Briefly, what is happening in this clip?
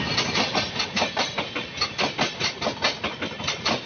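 Freight train passing at speed, its wheels clattering rapidly over the rail joints.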